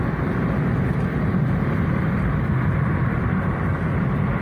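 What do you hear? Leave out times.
Steady road and engine rumble of a car driving along, heard inside its cabin.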